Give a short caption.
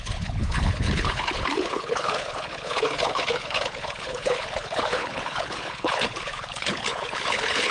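Hands sloshing and splashing in shallow muddy paddy water while groping for snails, with trickling and dripping water and many small wet clicks that swell and fade.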